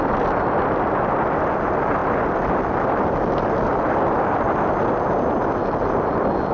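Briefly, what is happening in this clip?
Wind buffeting the microphone of a camera on a bicycle coasting fast downhill: a loud, steady, unbroken rushing noise.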